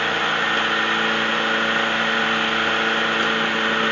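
Demolition derby car's engine idling steadily, heard from inside the cabin.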